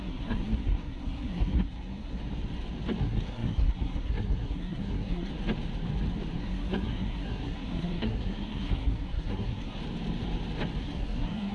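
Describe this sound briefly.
Car interior noise while driving on a wet road in rain: a steady low rumble of engine and tyres on wet pavement, with scattered light ticks of raindrops hitting the windscreen.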